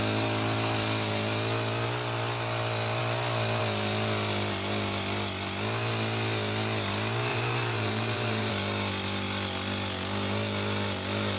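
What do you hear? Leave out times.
Small single-cylinder four-stroke engine (Honda GX35) of a CY50 folding mini tiller running steadily, its pitch wavering slightly.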